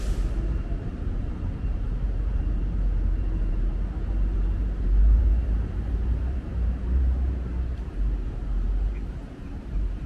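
City street traffic: a steady low rumble of passing vehicles, with a brief hiss at the start.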